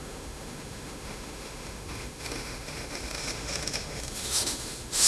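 A hobby knife drawn slowly along a steel ruler, scoring thin black paper that has not cut through on the first pass: a faint, steady scratching. Near the end come a couple of short, louder scratchy rustles as the knife lifts and the hand moves over the paper.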